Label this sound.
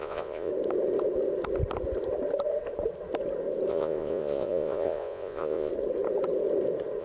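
underwater ambience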